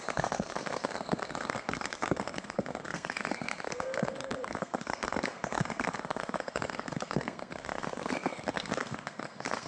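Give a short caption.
Thousands of bottle rockets and other fireworks firing at once, set off together by a burning kerosene trough: a dense, unbroken crackle of rapid pops and bangs that holds steady throughout.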